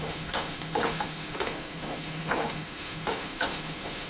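Sliced onions and green chillies frying in oil in a non-stick pan, with a steady light sizzle. A wooden spatula scrapes and taps the pan in several separate strokes as they are stirred.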